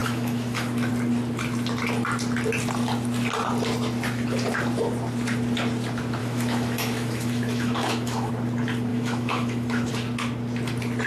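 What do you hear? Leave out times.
Bullmastiff puppy lapping water from a stainless steel bowl, with irregular wet clicks and splashes that come in clusters.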